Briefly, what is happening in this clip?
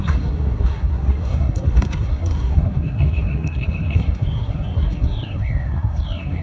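A horse's hooves clip-clopping on the ground, over a steady low rumble, with high chirps and descending whistles scattered through.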